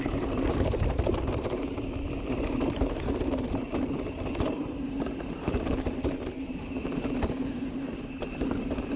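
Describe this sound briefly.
Mountain bike riding down a rough dirt trail: tires rolling over dirt and rocks and the bike rattling with many small knocks. A steady buzzing tone runs underneath.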